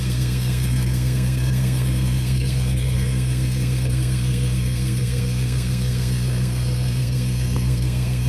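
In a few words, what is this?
tractor engine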